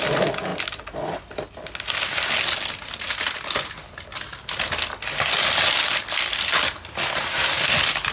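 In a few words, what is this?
plastic wrap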